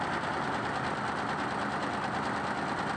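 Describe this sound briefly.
Multi-needle computerized embroidery machine stitching at speed.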